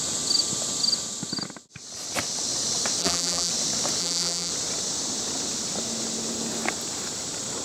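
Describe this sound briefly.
Steady high-pitched drone of an insect chorus in late-summer woods.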